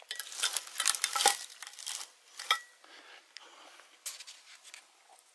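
Metal clinking and scraping as a piece of aluminum aircraft wreckage, a bolted engine accessory part, is handled and shifted among rocks and debris. The handling is busiest in the first two seconds. A sharp clink with a brief ring comes near three seconds, and a few fainter clicks follow.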